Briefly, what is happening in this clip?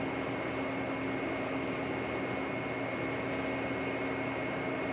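Portable line-boring machine running a cut through an excavator quick-attach pin bore: a steady motor hum with a constant high whine, unchanged throughout.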